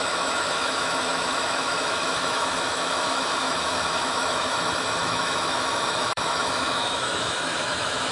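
Oxygen-and-gas glassworking torch burning with a steady hiss as glass is melted in its flame. The sound cuts out for an instant twice, once about six seconds in and once at the end.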